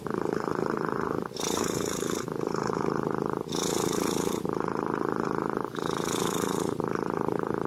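Tabby cat purring steadily, the purr rising and falling with each breath, about one breath every two seconds.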